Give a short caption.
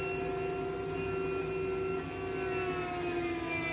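Router mounted in a router table running steadily at high speed, its bit trimming the edge of a half-inch wood panel along a template.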